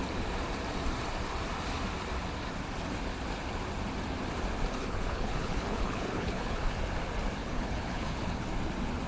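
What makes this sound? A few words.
ocean waves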